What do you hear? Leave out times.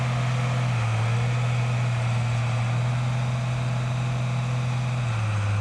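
Heavy diesel engine of an earthmoving machine running under changing load.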